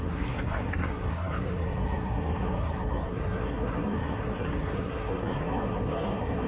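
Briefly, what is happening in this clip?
Vehicle noise while driving: a steady low rumble with a droning hum.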